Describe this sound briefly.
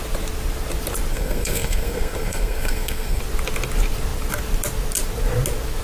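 Small screwdriver working the screws of a screw terminal block on a motor driver board.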